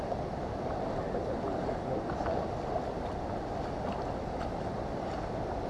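Shallow river water rushing steadily over stones, with faint light splashes and clicks from feet wading through it.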